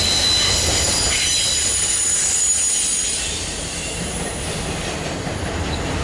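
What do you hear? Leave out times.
Freight cars of an intermodal train carrying highway trailers rolling past close by, with a steady rumble and clatter of steel wheels on rail.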